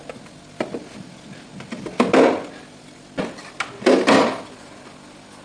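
Clear plastic refrigerator door shelves being fitted into the door liner: a string of small plastic clicks and knocks, with two louder clunks about two seconds apart.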